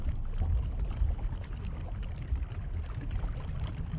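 Underwater stream ambience from a nature film's soundtrack: an even rushing noise with a heavy low rumble, dulled by being played back and re-recorded.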